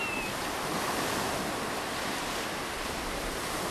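Wave-pool water surging and churning in a steady rush of waves.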